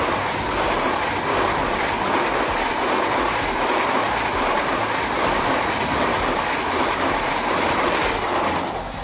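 A KAI CC 203 diesel-electric locomotive and its passenger coaches passing close by, with a loud, steady noise of wheels on the rails. The sound eases off shortly before the end.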